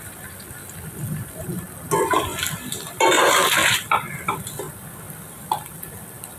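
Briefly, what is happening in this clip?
A metal spatula scraping and clinking against a stainless steel frying pan as fried chicken pieces are scooped out. The sound comes in scattered bursts of scraping with sharp clinks between them.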